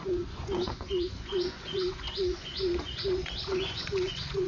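Birds calling: a steady run of short low hoots, about two and a half a second. From about half a second in, a higher up-sweeping chirp repeats at the same pace.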